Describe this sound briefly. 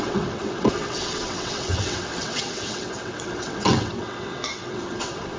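A few sharp clicks and knocks from small objects handled on a table.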